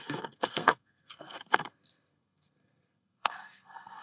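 Sliced steak pushed off a wooden cutting board onto a metal plate with a metal utensil: short scrapes and knocks in the first two seconds, then a longer scrape of the meat and utensil sliding across the board a little past halfway.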